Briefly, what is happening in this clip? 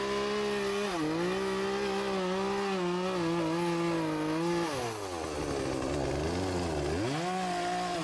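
Gasoline chainsaw cutting through a felled pine log. The engine runs at high revs, its pitch sagging and recovering several times as the chain bites into the wood.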